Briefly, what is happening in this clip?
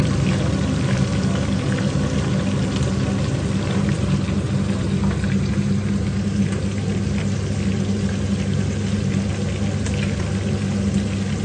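Butterflied fish deep-frying in a pan of hot oil: a dense, steady sizzle of fine crackles, with a steady low hum underneath.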